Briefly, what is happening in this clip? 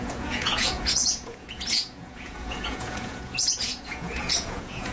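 Birds chirping.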